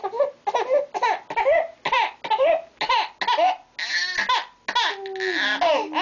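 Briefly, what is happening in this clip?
A three-month-old baby crying in short, repeated cries.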